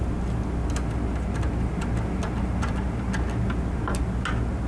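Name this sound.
screwdriver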